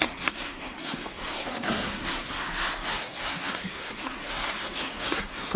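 Hands scrubbing shampoo lather into a wet golden retriever's coat: faint wet rubbing and squishing, with a run of soft, irregular clicks.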